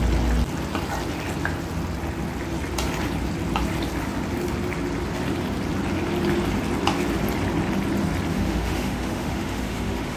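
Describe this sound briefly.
Pork, carrots and potatoes sizzling gently in a pan over low heat as the lid comes off and a wooden spatula stirs them, with scattered light taps and scrapes against the pan.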